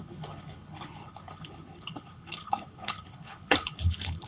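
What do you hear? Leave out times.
Close-up eating sounds: crisp deep-fried kachori crunching and being chewed, with irregular crackles and wet squishes as pieces are torn and dipped in potato curry by hand.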